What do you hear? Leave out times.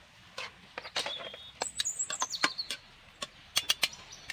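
Metal spatula and ladle clinking and scraping against a metal wok as stir-fried noodles are tossed: a string of sharp clicks.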